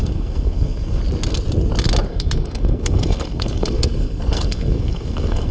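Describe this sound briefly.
GT Sanction full-suspension mountain bike descending a dirt forest trail at speed: tyres rumbling over the ground, with frequent rattles and clacks from the bike over bumps. Steady wind buffets the microphone.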